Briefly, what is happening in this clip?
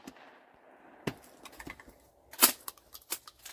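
A single blast from a 1972 Ithaca Model 37 Featherlite 12-gauge pump shotgun.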